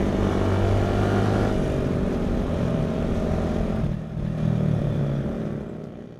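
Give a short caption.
Sport motorcycle engine running under way, recorded from the bike itself.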